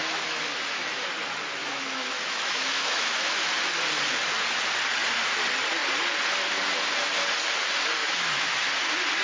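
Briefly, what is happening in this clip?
A stand-up jet ski's engine heard from a distance, its pitch rising and falling with the throttle, under a steady hiss of wind and water spray.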